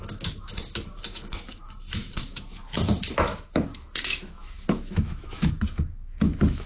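A ratcheting PVC pipe cutter clicks as it closes on a PVC drain pipe. Louder knocks and clatter follow as the cut-off PVC fitting is handled.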